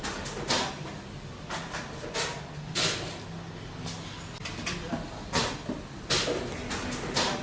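A steady low mechanical hum with irregular knocks and clacks, several times over.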